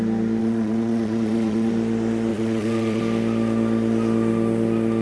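Corded electric lawn mower running with a steady hum.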